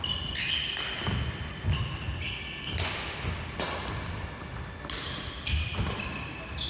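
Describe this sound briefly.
Badminton rally on a wooden court: sharp racket strikes on the shuttlecock at irregular intervals, with shoes squeaking and scuffing on the floor as the players lunge and move.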